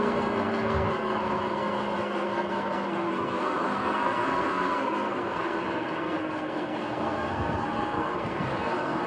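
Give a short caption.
Sur-Ron X electric dirt bike under way: a steady motor and drive whine whose pitch drifts slowly up and down with speed, over a constant hiss of tyre and wind noise.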